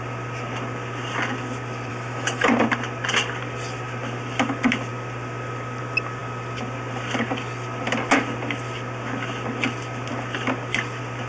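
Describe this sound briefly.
Steady electrical hum from a sewer inspection camera system, with scattered knocks and clicks as the camera head is pushed along a drain pipe.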